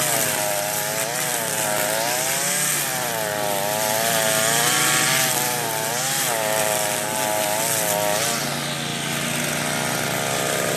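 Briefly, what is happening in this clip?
Gas string trimmer running while cutting tall grass.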